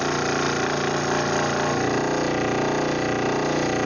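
Scroll saw running steadily as its blade cuts a short slice into a 1.5-inch-thick wood block, fed hard enough that the cut smokes.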